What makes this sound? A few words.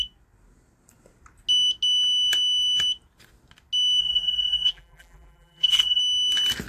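multimeter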